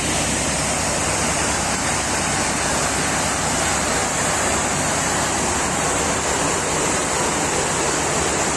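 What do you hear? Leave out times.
Sonalika 64-inch-drum maize thresher running at working speed off a tractor's PTO, threshing maize cobs as kernels pour out: a loud, steady rushing noise with the tractor's diesel engine low beneath it.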